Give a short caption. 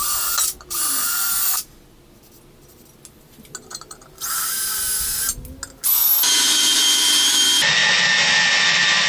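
Cordless drill boring into a cast-iron brake drum.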